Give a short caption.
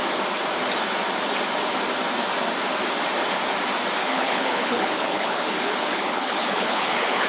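Crickets chirping steadily.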